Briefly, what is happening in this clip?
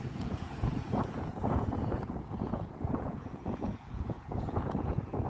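Wind buffeting the microphone outdoors: an uneven, gusty low rumble that rises and falls throughout.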